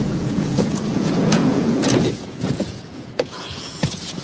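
A steady vehicle and street rumble for about three seconds, then it drops away and a handful of sharp knocks and clicks follow, as of a van's door and fittings being handled.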